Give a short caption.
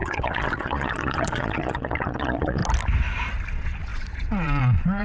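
Underwater sound picked up by a diver's camera.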